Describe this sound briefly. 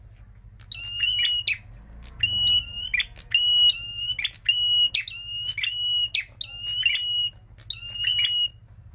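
Ashy tailorbird (prenjak merah) singing.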